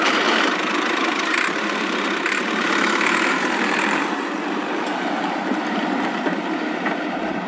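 A tractor engine running steadily at a constant pitch, used as the sound of a toy tractor pulling a trailer.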